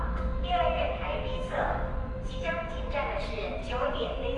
Zhunan Station, 苗栗縣竹南鎮竹南里 - walk to the platform
Train arrives and leaves, Station information broadcast, At the station platform
Miaoli County, Taiwan, 18 January 2017